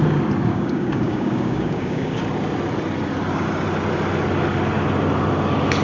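Daihatsu Charade Classy's engine idling steadily, with a few light clicks and a couple of knocks about six seconds in.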